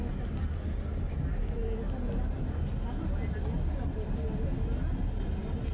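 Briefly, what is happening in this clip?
Passenger train running, heard from inside the carriage: a steady low rumble. Voices murmur in the background.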